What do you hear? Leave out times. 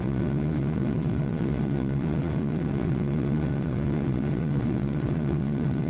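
Cabin noise inside a Boeing 737-800 on approach: its CFM56 turbofan engines and the airflow past the fuselage, heard as a steady low rumble with a faint steady whine above it.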